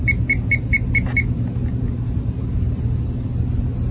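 Ancel PB100 circuit probe's buzzer beeping in a quick, even run of short high beeps, about four or five a second, as its tip touches a connector pin in a continuity test. The beeping stops about one and a half seconds in, leaving a faint low hum.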